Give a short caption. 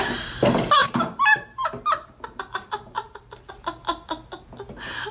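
A cat's voice: two loud short cries.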